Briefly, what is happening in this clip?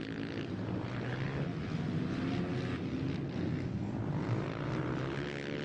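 Supermoto racing motorcycle engines revving hard as the bikes race by, the pitch climbing through each gear and dropping at each shift, over and over.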